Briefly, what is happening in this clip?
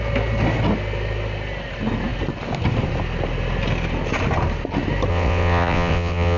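JCB 3DX backhoe loader's diesel engine running steadily as the machine moves a bucket load of logs and stones.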